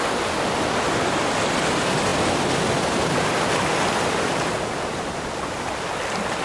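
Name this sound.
wind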